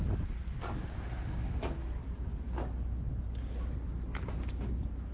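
Footsteps on perforated steel stair treads: several knocks about a second apart, over a steady low rumble of wind on the microphone.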